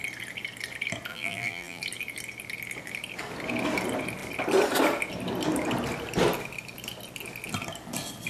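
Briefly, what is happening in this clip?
Tamarind water trickling and dripping through a plastic sieve into a glass measuring cup.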